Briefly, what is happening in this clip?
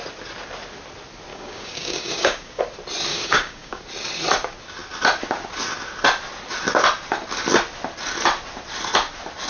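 Straight carving knife slicing shavings from a green maple spoon, a series of short crisp cuts.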